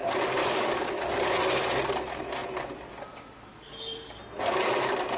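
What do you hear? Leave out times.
Usha Janome electric sewing machine stitching an invisible zip into a lehenga.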